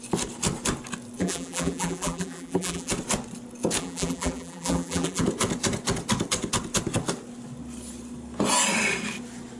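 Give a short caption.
Chinese cleaver slicing a yellow bell pepper into julienne strips on a plastic cutting board: a few scattered knocks.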